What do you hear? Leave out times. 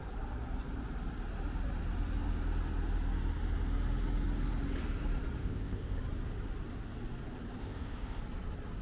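Street traffic: a motor vehicle passes close by.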